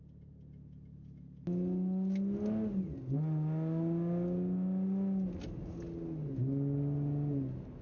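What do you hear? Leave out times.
Honda Accord 3.0-litre V6 heard from inside the cabin through an OBX cat-back exhaust with the resonator and muffler deleted, accelerating hard: the engine note climbs and drops back several times as it revs through the gears.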